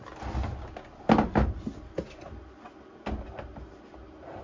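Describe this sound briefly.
Hard plastic clunks and knocks as cordless drills are set down into a Milwaukee Packout toolbox and plastic cases are stacked onto it. Irregular sharp knocks with short pauses between them.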